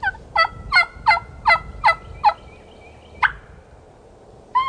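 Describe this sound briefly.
Turkey hen yelps and clucks made on a hunter's turkey call, close and loud.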